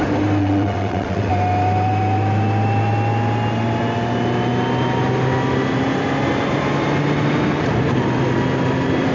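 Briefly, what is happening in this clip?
Kawasaki Z H2 SE's supercharged inline-four on its stock exhaust at a steady cruise: a quiet, even engine hum under wind and road noise.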